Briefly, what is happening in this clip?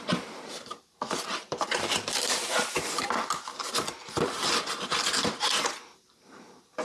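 Cardboard box being unpacked: flaps and packing inserts rustling, rubbing and scraping in short bursts.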